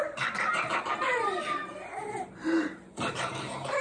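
A baby cooing and babbling in a string of short, rising-and-falling squealing calls.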